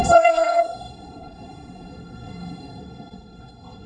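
Train pulling into a platform: loud rumble, then one short blast of the electric locomotive's horn about a third of a second in, lasting under a second. The loud train noise drops away suddenly as the horn starts, leaving only faint platform background.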